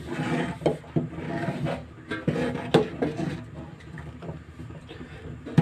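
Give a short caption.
A steel spoon stirring curdled milk in an aluminium pot, scraping and knocking against the pot's sides and base in irregular strokes as the paneer curds are worked apart from the whey.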